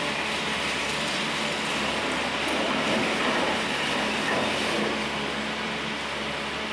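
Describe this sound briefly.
Liebherr R944 demolition excavator's diesel engine and hydraulics working under load while broken concrete and debris crash, scrape and rattle down from the building it is tearing apart. A steady mechanical din that swells several times, with a few sharper knocks.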